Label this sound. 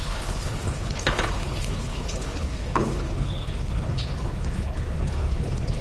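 deep frying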